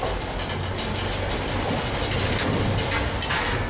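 Rustling and a few light clicks as a heavy firefighter's jacket and gear bag are handled at a metal locker, loudest about two and a half seconds in, over a low steady rumble.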